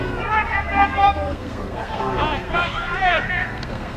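Several faint voices shouting and calling out over one another across an open playing field, with a few high-pitched yells about halfway through as a youth football play gets going.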